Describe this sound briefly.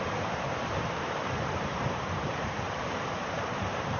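Sea surf breaking and washing around rocks in a rough sea: a steady rush of waves that swells a little louder now and then.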